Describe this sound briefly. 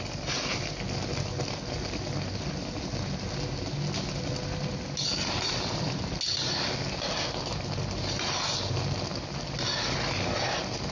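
Thick creamy sauce simmering in a pan, bubbling and popping steadily.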